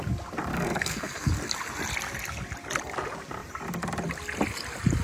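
Small boat gliding along a calm channel, with wind buffeting the microphone in low rumbling gusts that grow stronger near the end.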